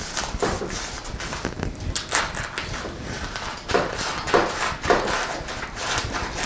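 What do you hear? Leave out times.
Kitchen knife cutting through a tough raw artichoke on a wooden cutting board: irregular clicks and knocks as the blade works through the leaves and strikes the board.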